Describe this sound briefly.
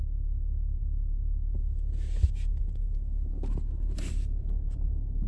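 A steady low rumble.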